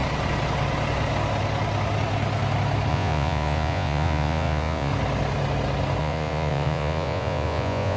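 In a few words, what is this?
truck engine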